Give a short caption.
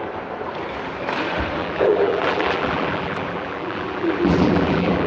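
Ice rink ambience: irregular sharp knocks and bangs, about five, each ringing on in the arena's echo over a steady background noise.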